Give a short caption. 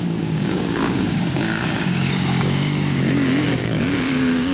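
Several MX2-class motocross bikes racing, their engines revving up and dropping again and again as they accelerate, shift and brake around the track, with more than one bike heard at once.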